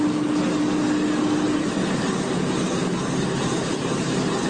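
Cabin noise of a modified BMW 135i's turbocharged straight-six at over 250 km/h: a loud, steady rush of wind and tyres over the engine. A steady engine tone stops about one and a half seconds in as the car slows.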